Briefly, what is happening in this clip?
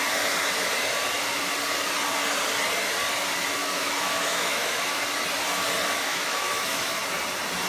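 Handheld hair dryer blowing steadily, with a faint steady hum under the airflow.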